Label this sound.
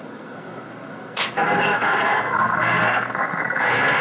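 crowd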